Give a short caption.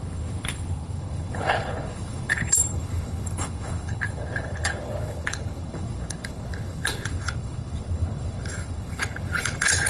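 Metal parts of a water-jetting hose drive clicking and clinking as it is taken apart by hand.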